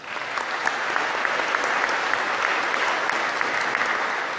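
Audience applauding, with a few single claps standing out above the rest; it starts just after the beginning and begins to die away near the end.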